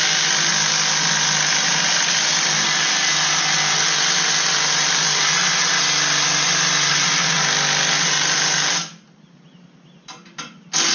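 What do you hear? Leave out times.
A handheld power tool, drill-type, runs in a short burst.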